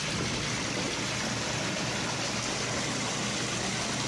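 Jacuzzi hot tub's jet pump switching on suddenly and running steadily, its jets churning the water with a low motor hum underneath. The pump is primed and pushing water through the jets, with no airlock.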